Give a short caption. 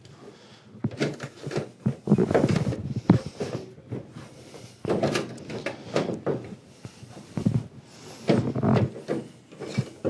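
Plastic retaining clips of an LG 65UN6950ZUA TV's back cover popping loose as a plastic spudger is worked along the edge, with scraping of the pry tool and knocks of the plastic panel.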